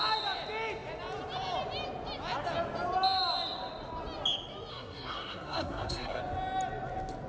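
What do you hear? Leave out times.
Wrestling shoes squeaking on the mat as two wrestlers grapple.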